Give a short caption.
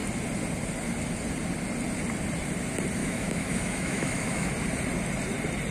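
A 15 hp outboard motor runs on a small outrigger fishing boat.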